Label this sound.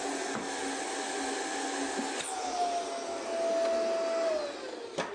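vacuum cleaner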